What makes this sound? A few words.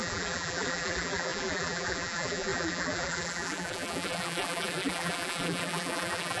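weir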